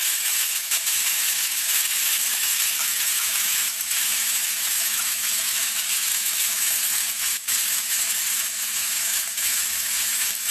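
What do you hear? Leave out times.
Minced beef sizzling steadily in hot oil in a nonstick wok.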